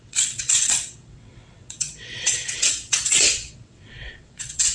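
Balisong (butterfly knife) being flipped open and closed: its metal handles swing and snap against each other and the blade, giving a string of sharp, irregular metallic clicks and clacks.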